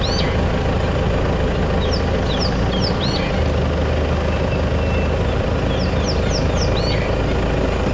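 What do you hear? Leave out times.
A vehicle engine idling steadily.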